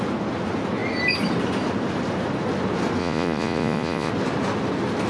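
Freight train of empty two-deck car-carrier wagons rolling past, with a steady rumble of wheels on rail. A brief high wheel squeal comes about half a second in, and wheel clicks come through more often in the second half.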